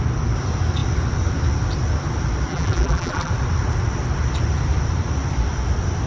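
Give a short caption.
Steady high-pitched trilling of insects in the grass, over a low rumble.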